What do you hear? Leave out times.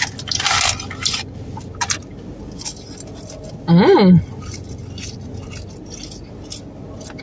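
Close-up eating sounds from fast food.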